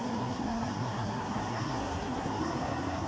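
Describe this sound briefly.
Engine of the crane lifting the hydraulic cylinder, running steadily.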